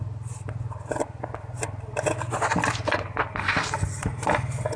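Small metal parts of an opened car distributor being handled and fitted by hand: irregular light clicks and taps, with two louder knocks about three and four and a half seconds in.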